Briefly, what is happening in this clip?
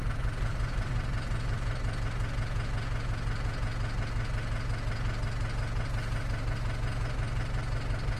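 Vehicle engine running while driving up a lane.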